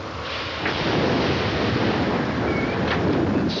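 Heavy rain with a low rumble of thunder, a storm sound that starts abruptly and runs on steadily.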